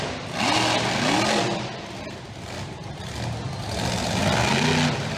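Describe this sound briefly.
Tiger Shark monster truck's engine revving hard in repeated throttle bursts, the pitch climbing and falling with each one.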